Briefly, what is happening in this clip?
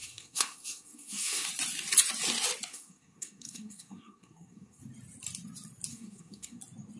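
Paper rustling and tearing as small torn pieces of paper are handled and pressed down by fingers onto a glued sheet.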